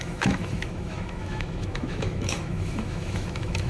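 Handling noise from working on an opened LED TV: one sharp knock about half a second in, then a few light clicks over a low background.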